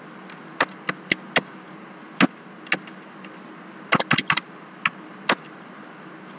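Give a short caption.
Computer keyboard typing: scattered single keystrokes and short quick runs of keys, irregularly spaced.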